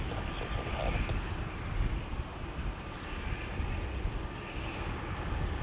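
Bombardier CRJ-200 regional jet taxiing on its two rear-mounted turbofans: a steady jet rumble with a faint high whine over it.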